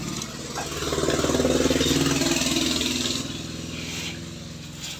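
A motor runs with a fast, even pulsing. It swells about a second in, holds for a couple of seconds, then dies away.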